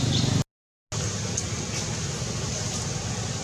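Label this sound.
background noise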